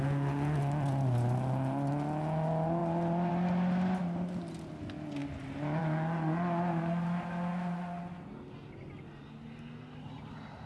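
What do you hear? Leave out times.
Rally cars on a gravel stage passing at full attack, engines revving hard and dropping back through quick gear changes.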